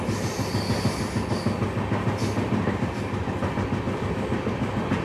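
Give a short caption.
Indian Railways passenger express train running, heard from an open coach doorway: wheels clattering steadily over the rail joints under the rumble of the moving coaches.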